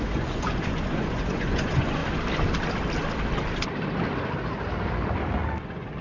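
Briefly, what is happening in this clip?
Harbour ambience: a boat's engine running steadily under wind and splashing water, with occasional knocks.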